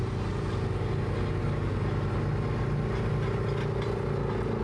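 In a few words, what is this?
tractor engine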